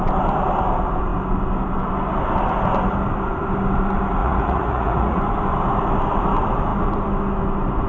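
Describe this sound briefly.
Car cruising at highway speed, heard from inside the cabin: steady road and tyre rumble with a constant engine drone.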